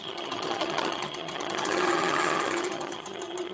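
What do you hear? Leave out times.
An Innova longarm quilting machine with AutoPilot stitching by itself under computer control, a rapid, even run of needle strokes over the machine's running noise.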